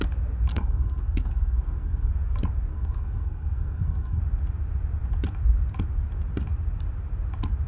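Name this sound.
computer mouse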